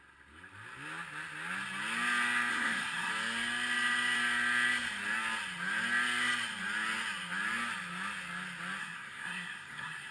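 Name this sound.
snowmobile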